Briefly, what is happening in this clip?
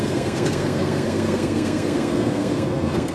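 Scania K380 three-axle coach's rear-mounted diesel engine heard from inside the passenger cabin at cruising speed, a steady drone with road noise.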